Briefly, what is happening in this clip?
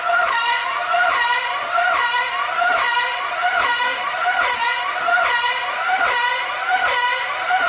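A 5cc Class 4 tethered speed model car's two-stroke glow engine running flat out as the car circles on its tether line.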